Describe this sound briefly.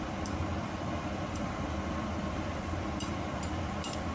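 A metal fork clinking against a ceramic bowl at irregular intervals as cooked rice is stirred together with beaten egg, over a steady background hum.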